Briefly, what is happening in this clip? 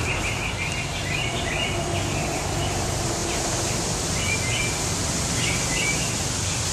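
Songbirds chirping now and then.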